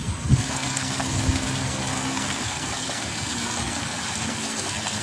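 Water flowing and trickling along a small irrigation ditch, a steady rushing hiss. A low thump on the microphone comes just under half a second in.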